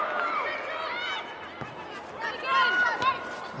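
Women footballers shouting and calling to one another on the pitch: several short, high-pitched calls.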